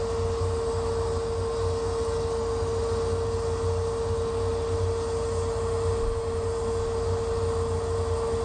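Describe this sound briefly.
Laser cutter running while it cuts a sheet of wood: a steady machine drone with a constant mid-pitched hum over a low rumble and an airy hiss.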